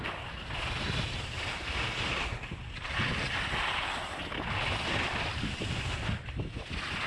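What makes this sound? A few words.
skis on snow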